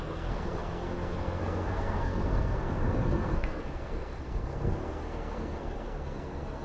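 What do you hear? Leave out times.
Motor scooter being ridden along a street: engine running under a steady low rumble of wind and road noise.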